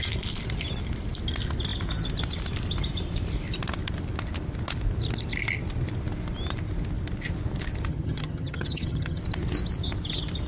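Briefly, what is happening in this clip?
A knife sawing through the crisp breadcrumb crust of deep-fried rice balls.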